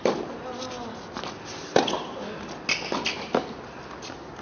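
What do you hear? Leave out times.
A tennis rally on a hard court.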